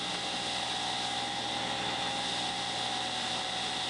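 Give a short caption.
Table saw running free after a cut.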